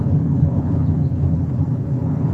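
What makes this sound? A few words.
motor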